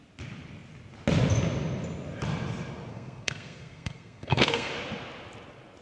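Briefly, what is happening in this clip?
Indoor football being kicked and thudding around a large sports hall: several sharp thuds.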